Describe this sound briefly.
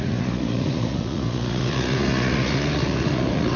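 Several small motorcycle engines running and revving together as a group rides round the track, their pitch rising and falling as the bikes pass and shift.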